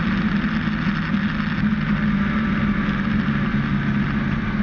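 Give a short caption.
A 2002 BMW K1200RS's inline four-cylinder engine running at road speed through its modified stock muffler, heard from the rider's seat over steady wind noise.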